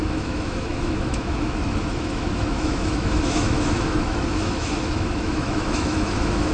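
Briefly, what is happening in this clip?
Tornado roar: a dense, steady rush of wind that grows slowly louder, with a steady hum inside it and a few faint ticks.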